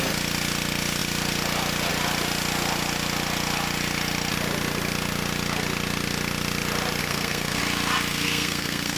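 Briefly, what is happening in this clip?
Gas-engine pressure washer running steadily under load, with the hiss of its water jet spraying the car body's sheet metal.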